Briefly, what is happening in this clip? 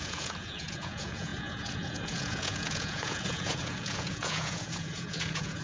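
Chunks of dry sand-cement crushed and crumbled by hand into a basin of water: gritty crunching with many short sharp cracks as pieces break and fall into the wet slurry, over a steady low hum.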